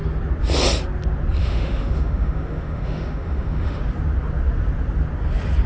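Street ambience heard from a moving bicycle: a steady low rumble of wind and road noise, with a few short hissing puffs, the loudest about half a second in.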